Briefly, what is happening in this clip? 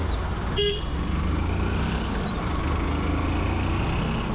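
Steady road and engine rumble of a vehicle driving through town traffic.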